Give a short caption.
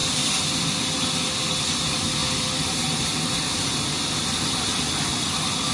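Horizontal band sawmill running and cutting through a teak log: a steady hissing saw noise over a constant hum from the drive.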